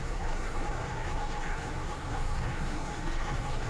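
Rice and water boiling steadily in a large steel pot of biryani, a continuous bubbling as the liquid cooks down toward the dum stage.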